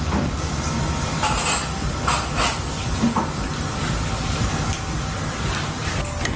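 Steady low rumble, with a few faint scrapes and taps of a small kitchen knife cutting through set moong dal barfi against a steel plate.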